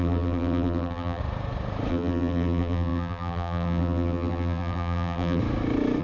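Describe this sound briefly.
KTM motorcycle engine running under way on a trail ride.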